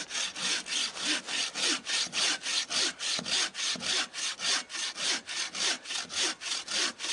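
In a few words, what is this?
bow saw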